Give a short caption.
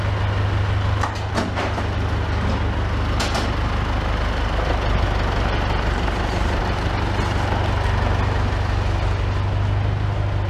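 International Harvester 574 tractor engine running steadily as the tractor pulls out of the barn and across the yard.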